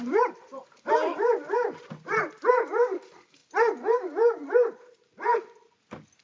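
Dog barking in quick runs of four or five pitched barks, a few barks a second, stopping about five seconds in.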